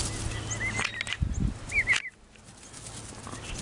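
Emu chicks giving short, high whistling peeps in two little clusters, about one and two seconds in, with a few sharp clicks among them, the loudest sounds here.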